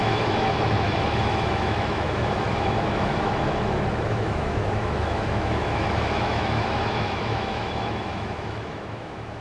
city water pumping station, Torun Poland
pump sounds of the city water supply
4 April 2011, 13:00